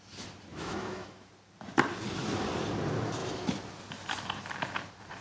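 A paperboard gift box's drawer being pulled out and handled. There is soft rustling, a sharp tap about two seconds in, then a steady papery rustle with a few light ticks.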